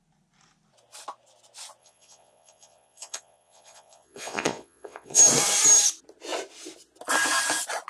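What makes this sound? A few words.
drill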